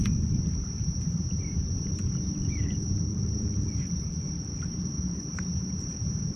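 Steady high-pitched insect trill, with low wind rumble on the microphone underneath and a few faint clicks.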